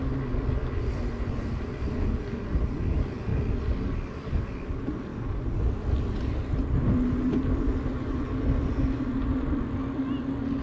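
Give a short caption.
Bicycles rolling along a paved trail: wind rumbling on the moving camera's microphone and a steady hum from knobby mountain-bike tyres on the asphalt, drifting a little in pitch with speed.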